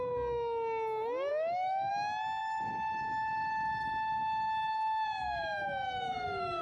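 Japanese police car siren wailing: the pitch falls slowly, rises about a second in to a held high note, then slides down again for the last couple of seconds.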